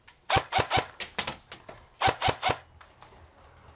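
Ares Amoeba AM-013 airsoft electric gun firing semi-automatic shots in two quick strings, about six short shots and then three.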